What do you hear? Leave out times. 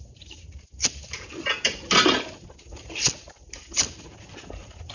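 Spoons clinking and scraping against bowls, with short slurps of noodles between them.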